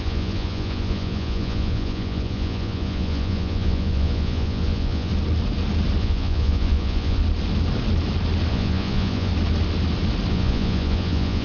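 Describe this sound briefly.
Steady low rumble of a car driving on a wet road in heavy rain, heard from inside the car, with a fainter hiss of rain and spray over it.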